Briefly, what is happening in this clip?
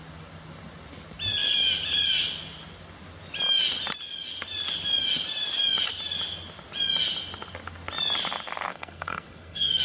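Birds calling in repeated bouts of high, quick chirping notes, with short pauses between bouts.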